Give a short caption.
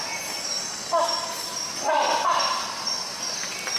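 Rhinoceros hornbill calling: a series of about five short, loud calls, some in quick pairs.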